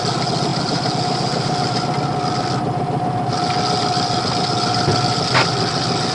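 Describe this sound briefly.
Small outboard motor idling steadily.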